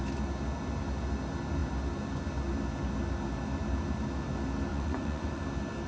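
Steady low machine hum and rumble, with a few faint ticks.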